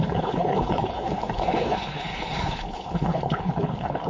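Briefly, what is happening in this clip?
Underwater sound of water gurgling and bubbling, slowly fading.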